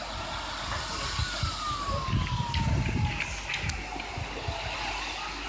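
Distant emergency-vehicle siren, one long tone sliding slowly down in pitch, over a steady noisy background with low irregular rumbles. A few sharp clicks come around the middle.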